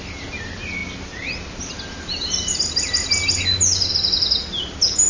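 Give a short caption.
Small birds chirping and trilling.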